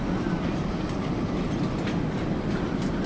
workum, het zool: marina, berth h - the city, the country & me: marina, aboard a sailing yacht
stormy night (force 7-8), the wind is flapping the tarp
the city, the country & me: july 20, 2008